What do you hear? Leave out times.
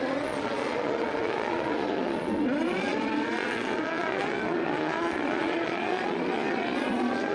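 Several carcross buggies racing on a dirt track, their motorcycle-derived engines revving up and down through the gears. The many engine notes overlap and keep rising and falling in pitch.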